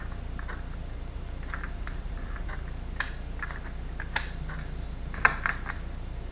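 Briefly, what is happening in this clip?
Tarot cards being shuffled and handled, a scatter of light clicks and snaps of card edges.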